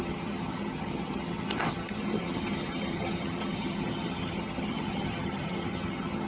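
Steady mechanical hum at one pitch, with two sharp clicks about a quarter second apart about one and a half seconds in.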